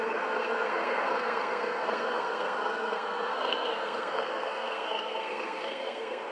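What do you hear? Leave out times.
Radio-controlled model boats running on the water.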